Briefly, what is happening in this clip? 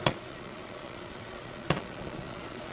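Leftover soy-sauce rice sizzling steadily as it stir-fries in a hot wok.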